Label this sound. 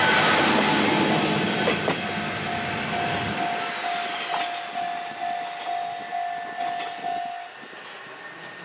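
railroad crossing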